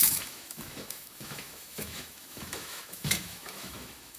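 Handling noise from a phone camera carried through the house, with scattered knocks, thumps and rustles; the loudest knock comes about three seconds in.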